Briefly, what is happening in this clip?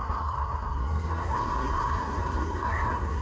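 Train Tech SFX20 diesel sound chip inside a Lima OO gauge Class 50 model locomotive, playing recorded diesel engine sounds through its small speaker as the model runs along the track. A steady low hum sits beneath it.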